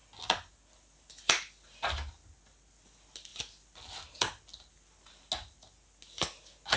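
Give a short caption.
Tarot cards being drawn from the deck and laid down on a table.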